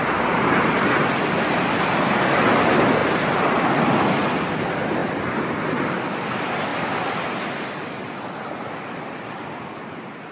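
Sea waves washing in slow swells, fading gradually away over the last few seconds.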